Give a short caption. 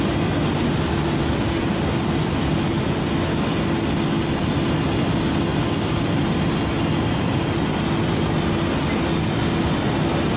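Heavy diesel emergency vehicles running in slow street traffic.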